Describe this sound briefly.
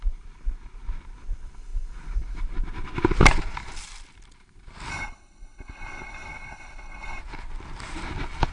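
Skis sliding and scraping through snow, with wind buffeting an action camera's microphone and a few sharp knocks.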